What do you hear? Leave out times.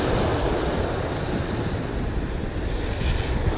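Steady rush of surf breaking on the shore, mixed with wind blowing across the microphone.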